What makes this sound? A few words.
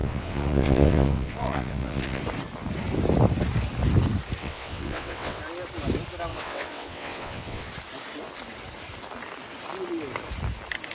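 skis on snow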